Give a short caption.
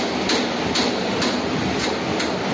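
Industrial washing machinery running in a garment-washing plant, a steady mechanical din.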